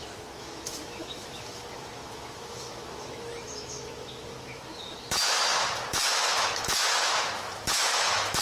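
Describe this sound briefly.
A Ruger SR22 .22 LR semi-automatic pistol firing CCI Quiet-22 Semi-Auto ammunition.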